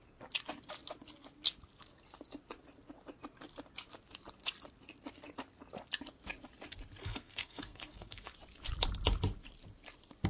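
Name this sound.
chewing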